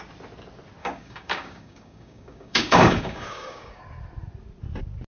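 An office door slammed shut about two and a half seconds in, one loud bang with a short ringing tail, after a couple of lighter knocks.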